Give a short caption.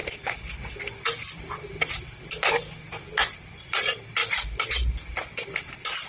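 Flat spatula scraping and knocking against a metal kadai as gram flour and ground spices are stirred and dry-roasted. The strokes come in irregular quick scrapes and taps.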